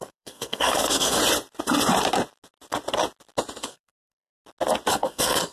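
Clear plastic container handled right up against the phone's microphone: rustling and scraping of plastic in four short bursts, with brief silences between.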